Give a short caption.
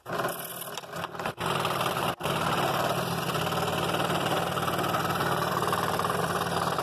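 Scroll saw running, its blade cutting through a double stack of half-inch aspen and walnut: a steady buzzing hum with the rasp of the cut. It breaks off briefly a few times.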